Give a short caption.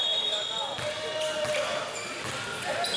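Basketballs bouncing on a hardwood gym floor during a game, with players and spectators talking and calling out, echoing through a large gym.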